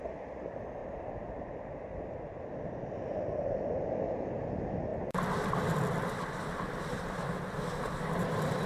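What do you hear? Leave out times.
Road traffic noise and wind on a bicycle camera's microphone while riding among cars and vans.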